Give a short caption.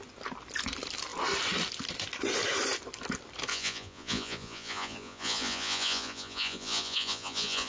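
Tortilla chips being bitten and chewed: many sharp, irregular crunches one after another.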